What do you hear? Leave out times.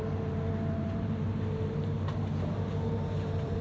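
Amphibious excavator's diesel engine running steadily under load, heard from the operator's cab, with a steady whine over the engine note as the boom swings and the arm dips into the river.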